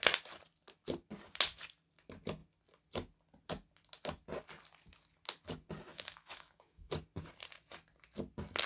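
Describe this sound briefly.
Glossy slime being kneaded, stretched and squeezed by hand, giving an irregular run of sticky squelches, crackles and sharp little pops, some much louder than others.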